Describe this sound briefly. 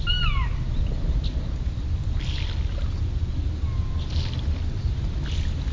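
Mallard quacking.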